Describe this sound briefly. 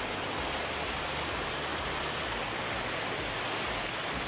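Small waterfall pouring into a rocky stream pool: a steady, even rush of falling water.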